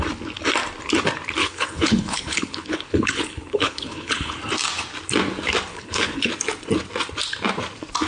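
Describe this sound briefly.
Close-miked eating sounds of several people eating boiled chicken from samgyetang by hand.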